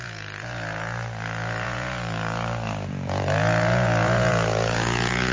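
Kawasaki KLX pit bike's four-stroke single-cylinder engine revving as the rider throttles through a drift in the snow. The revs rise and fall, the sound is loudest about three and a half to four and a half seconds in, and it drops briefly near the end before picking up again.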